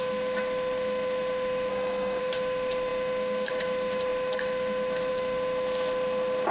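Steady pitched electrical background hum, with a few faint clicks as a plastic pump dispenser is pressed to squirt oil into a small glass beaker.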